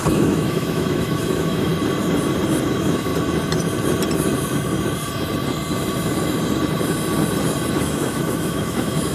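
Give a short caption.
An angle grinder's cut-off wheel cutting through steel angle iron, followed after a short pause by a gas forge being lit.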